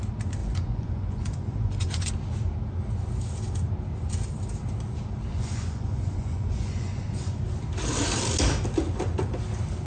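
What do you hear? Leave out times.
Light rustling and faint clicks of paper specimen envelopes being laid into a ceramic dish, over a steady low hum.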